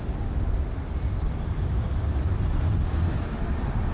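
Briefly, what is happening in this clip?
Diesel buses running in city street traffic, with a steady low engine rumble throughout.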